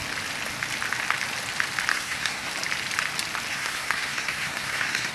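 Steady rain falling, with many short sharp drop ticks over a continuous hiss.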